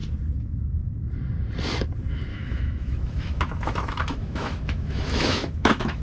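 Gear handling inside an ice-fishing shack: soft rustles about one and a half seconds in and again near the end, with scattered light clicks, over a steady low rumble.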